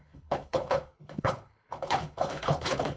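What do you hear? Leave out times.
Plastic sport-stacking cups clacking in quick runs as they are stacked up and brought back down on the mat.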